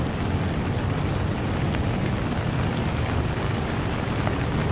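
Steady rain falling, an even hiss with a few scattered drop ticks.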